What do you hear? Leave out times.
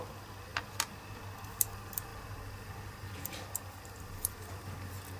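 Small diecast metal parts of a Lesney Matchbox Aston Martin toy car clicking and clinking as it is taken apart by hand: the body, wheels and axles tap against each other and the mat. About a dozen sharp ticks come at irregular intervals.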